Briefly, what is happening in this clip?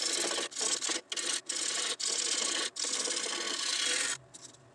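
Sanding a spinning dogwood bowl on a lathe.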